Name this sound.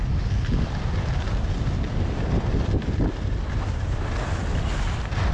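wind noise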